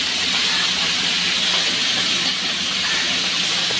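Pabda fish frying in hot oil in a wok: a steady sizzle.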